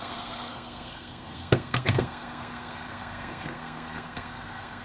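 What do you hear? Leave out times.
Hot-air rework station blowing with a steady hiss while a MOSFET is desoldered and lifted off a graphics card board with tweezers.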